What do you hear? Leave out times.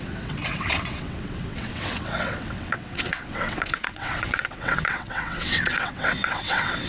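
Garlic cloves being crushed with a stone roller on a flat grinding stone (shil-nora): irregular knocks and scrapes of stone on stone.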